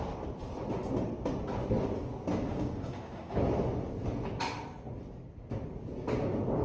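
Corrugated colour-coated steel roofing sheets being pushed up and slid over one another and the steel frame: a continuous rumbling scrape of thin sheet metal, with a few louder surges as the sheets shift.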